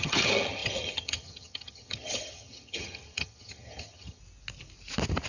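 Scattered light clicks and taps of small parts and tools being handled, with a short rustling scrape at the start and a quick cluster of clicks near the end.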